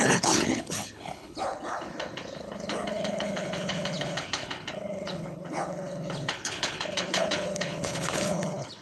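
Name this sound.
dog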